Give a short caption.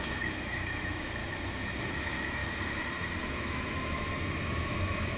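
Go-kart engine heard from on board, its pitch rising along the straights and dropping into the corners through a full lap.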